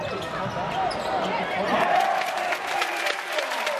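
A basketball bouncing on the court again and again during live play, with voices carrying through a large arena hall.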